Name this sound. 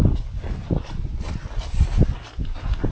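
wind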